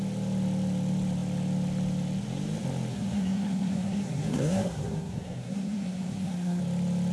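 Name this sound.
car engine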